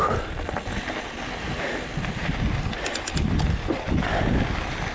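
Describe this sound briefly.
Wind buffeting the microphone, a low uneven rumble.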